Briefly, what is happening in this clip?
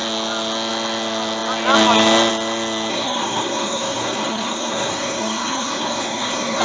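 A steady hum made of several evenly spaced tones.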